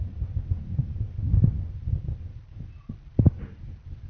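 Low, irregular thuds and rumbling, with two sharper knocks about three and a half seconds in.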